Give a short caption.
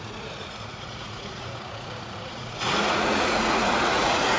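Two Top Fuel dragsters' supercharged nitromethane V8s running steadily at the starting line.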